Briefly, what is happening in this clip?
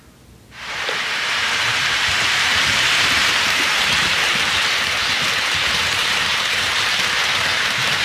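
HO scale model train rolling along sectional track: a steady hiss and rattle of wheels and cars.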